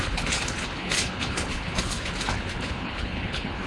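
Foil trading-card pack wrapper crinkling as it is peeled back and the cards are slid out. A cluster of crackles in the first second or so thins to scattered faint ticks.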